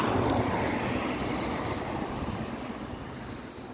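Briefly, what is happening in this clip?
Road traffic passing close by.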